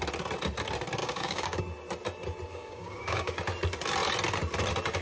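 Electric mixer running, its beaters clattering quickly against the bowl as they beat butter into sweet potato pie filling, a little louder about four seconds in.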